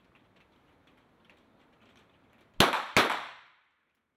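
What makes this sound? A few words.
pistol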